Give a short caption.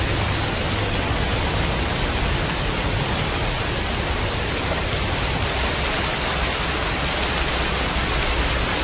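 Steady heavy rain, an even, unbroken hiss with a low rumble underneath.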